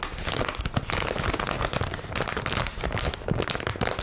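Plastic candy packets crinkling and crackling as they are squeezed and handled close to the microphone, in a dense run of irregular sharp crackles.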